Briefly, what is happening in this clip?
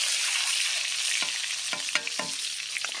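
Peeled boiled eggs frying in hot oil in an iron kadai.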